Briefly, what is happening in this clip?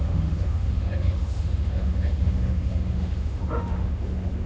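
A car engine idling steadily, a deep even hum, under the chatter of a crowd.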